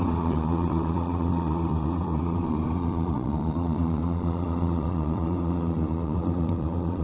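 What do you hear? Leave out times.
Maxxi NDR85 Turbo Matic combine harvester running while it harvests rice, its engine and threshing machinery a continuous steady drone.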